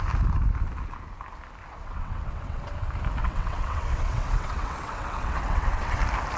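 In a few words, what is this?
wind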